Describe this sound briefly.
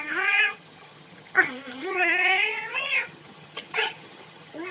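Persian cat meowing: three long, drawn-out meows with a wavering pitch.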